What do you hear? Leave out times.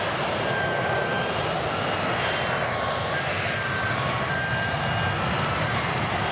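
F-35B Lightning II hovering on its F135 engine and shaft-driven lift fan, a loud, steady jet roar.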